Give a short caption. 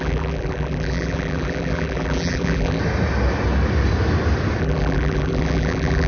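Florida East Coast Railway freight train of intermodal container cars rolling past at speed through a grade crossing: a steady heavy rumble of wheels on rail.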